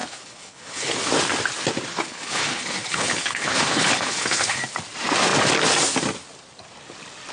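Dry leaves and loose debris being raked and scraped along the ground with a long-handled tool: a rustling, crackling scrape with small clicks, in uneven strokes that start about half a second in and are loudest just before they stop.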